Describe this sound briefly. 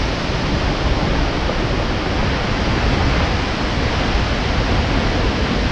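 Aberdeen Falls, a tall waterfall, plunging into its pool: a steady, unbroken rush of falling water with a deep rumble underneath.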